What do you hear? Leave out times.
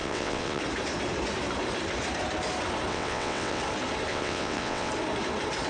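Freight train of covered hopper cars rolling past, steel wheels running over the rails.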